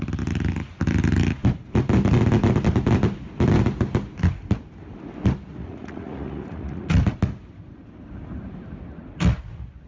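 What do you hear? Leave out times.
Professional aerial fireworks shells bursting.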